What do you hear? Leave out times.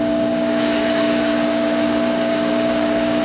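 Hot air rework station's heat gun blowing steadily on a circuit board, a steady hum with an airy hiss, melting solder to pull components off an old PC motherboard.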